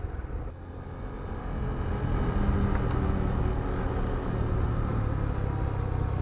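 Motorcycle under way on the road: engine running and wind rushing over an action camera's microphone. The sound dips briefly about half a second in, then builds and holds steady.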